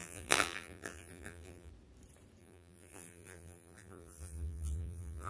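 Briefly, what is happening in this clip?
A small dog gnawing on a bone-shaped chew held in a person's hand.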